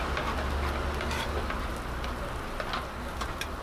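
Fried rice sizzling on a flat-top griddle, with scattered sharp clicks and taps as two flat spatulas scrape and push it into a mound.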